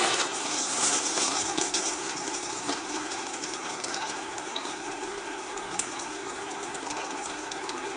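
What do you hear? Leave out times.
Slices of luncheon meat sizzling in hot oil in a stainless steel pan.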